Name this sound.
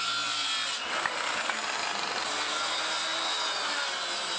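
circular saw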